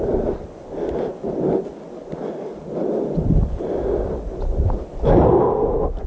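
Fast, rhythmic breathing of the hiker wearing the camera, over a low wind rumble on the microphone that drops out for a moment around the middle.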